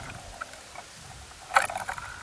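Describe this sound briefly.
Wind buffeting the onboard camera of a high-altitude weather-balloon payload: a heavy low rumble with a fast, regular flutter from a small cloth flag flapping in the airstream.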